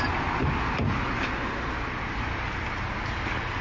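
Car door being opened by its handle: two short clicks from the latch about half a second apart, the second louder, over steady outdoor background noise.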